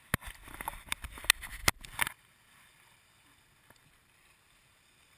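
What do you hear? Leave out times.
Handling noise on the camera.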